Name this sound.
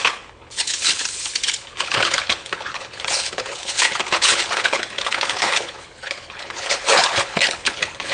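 packaging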